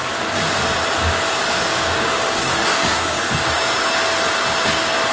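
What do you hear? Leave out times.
Steady, loud whooshing noise of a running fan-type machine, with a faint steady whine.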